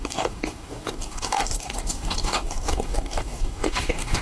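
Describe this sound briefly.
Pieces of chalk coated in thick white cream being bitten and chewed, with sharp crunches at irregular intervals between quieter chewing.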